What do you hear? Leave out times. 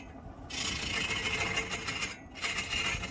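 Hand-held steel chisel cutting into a large wooden log spinning on a belt-driven lathe.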